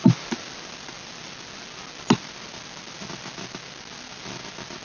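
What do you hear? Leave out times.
Computer mouse clicking.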